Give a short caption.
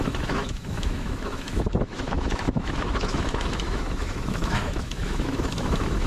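Mountain bike descending rough dirt singletrack at speed: a steady rumble of tyres over dirt, roots and rocks, with constant rattling and knocks from the bike. Wind buffets the microphone.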